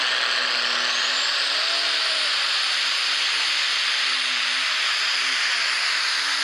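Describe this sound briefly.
Superstock pulling tractor's diesel engine running at full power through a pull, loud throughout.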